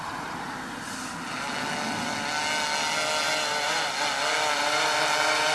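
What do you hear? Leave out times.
DJI Inspire 2 quadcopter's propellers and motors whining overhead with a steady buzz. The pitch wavers up and down a few times as the motors change speed.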